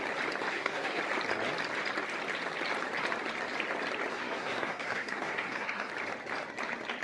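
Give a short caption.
Audience applause.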